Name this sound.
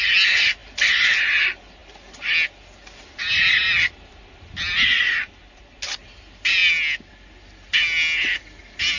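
animal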